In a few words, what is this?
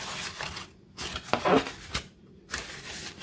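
paper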